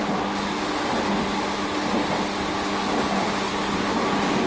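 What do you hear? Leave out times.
Tobu 1800 series electric motor car running at speed, heard from its vestibule deck: steady rolling noise with constant humming tones and a few light knocks.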